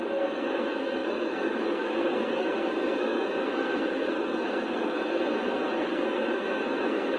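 Steady hiss and rumble of a garden-scale model train standing at a station, beginning to creep forward near the end.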